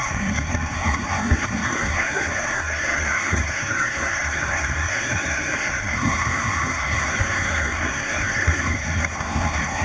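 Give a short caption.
CMB 91 two-stroke nitro-methanol engine of an RC offshore race boat running hard.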